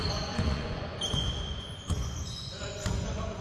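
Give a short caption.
Basketball bouncing repeatedly on a hardwood gym floor during a game, with players' shouts and calls. It all echoes around a large sports hall.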